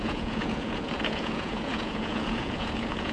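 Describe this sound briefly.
Bicycle tyres rolling steadily along the trail surface, a continuous rushing noise with a steady hum under it.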